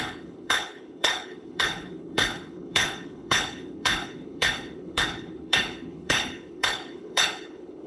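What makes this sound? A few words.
hammer on anvil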